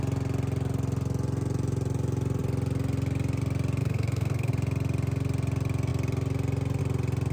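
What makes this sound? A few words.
lawn mower engine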